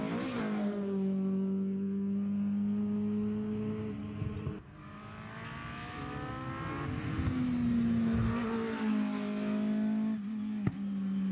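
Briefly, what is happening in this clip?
Rally car engines, among them Mk2 Ford Escorts, revving hard at full throttle as the cars pass one after another; the engine note climbs and drops again and again with the gear changes.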